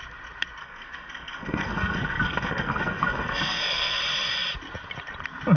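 Scuba diver's regulator underwater: a rush of exhaled bubbles starts about one and a half seconds in and lasts about three seconds, with a hiss near its end. A short muffled sound that dips and rises in pitch comes right at the end.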